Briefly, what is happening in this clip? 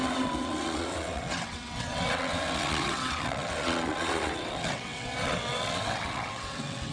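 YS 91 SRS two-stroke glow engine of an Align T-Rex 700N nitro RC helicopter, with its rotor.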